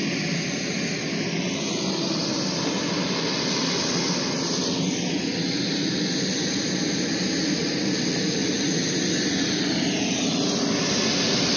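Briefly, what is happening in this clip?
Twin turboprop engines of a Beechcraft King Air running as the plane taxis on the runway.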